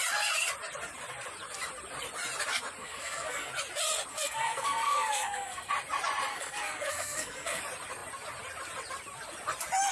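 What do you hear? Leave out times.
A crowded flock of desi chickens clucking, with roosters crowing several times.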